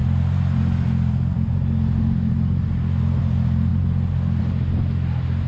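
A 250 hp jet boat engine running steadily at speed, with a steady engine drone over rushing water and wind. It drops away right at the end.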